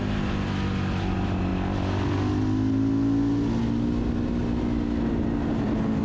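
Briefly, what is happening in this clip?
Fantic Caballero 500 scrambler's single-cylinder engine running under way, its pitch repeatedly climbing as the throttle opens and dropping back as it closes.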